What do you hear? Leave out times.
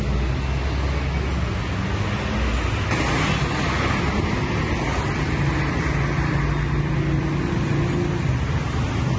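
Steady city road traffic noise: cars running along the street with a constant low rumble.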